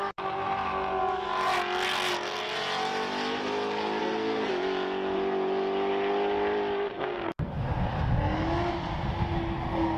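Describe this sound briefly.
Sports car engines running hard on a race track, their exhaust note rising and falling with throttle and gear changes as the cars lap.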